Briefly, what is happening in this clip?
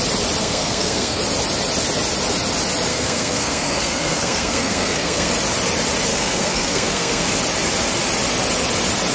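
Lyastovichi vir waterfall plunging into its pool: a steady, even rush of falling water.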